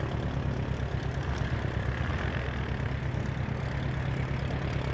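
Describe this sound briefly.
Light single-engine propeller aircraft piston engines droning steadily.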